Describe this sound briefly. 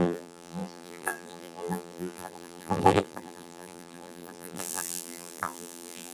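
Metal spoon clinking and scraping against a small stainless steel bowl while dry ground spices are stirred together.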